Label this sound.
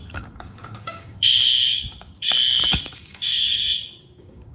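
fire alarm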